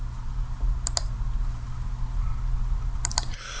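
Computer mouse clicks: a quick pair about a second in and another pair near the end, over a low steady hum.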